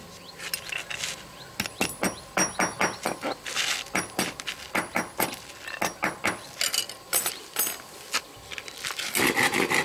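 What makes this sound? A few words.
hammer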